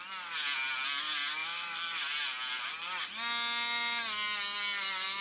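Small handheld rotary tool with a polishing wheel buffing a steel knife blade, its motor running continuously. The pitch wavers as the wheel is pressed to and eased off the blade, then holds steady for the last couple of seconds.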